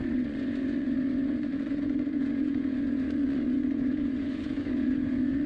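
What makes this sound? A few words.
vehicle engine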